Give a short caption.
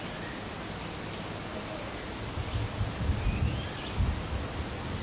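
Steady high-pitched insect chorus trilling without a break.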